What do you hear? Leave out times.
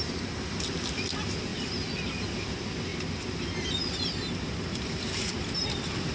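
Fishing boat's engine and sea noise running steadily, with gulls calling in short high cries over it.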